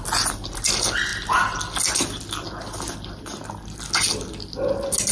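Close-miked eating of noodles and momos: a run of short clicks, smacks and wet chewing noises, with a couple of brief squeaky slurps.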